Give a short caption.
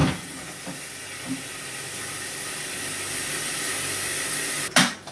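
Kitchen handling sounds while a hot drink is made.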